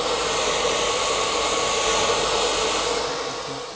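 Philips handheld hair dryer blowing steadily on damp hair: a loud even rush of air over a steady hum. It fades out near the end.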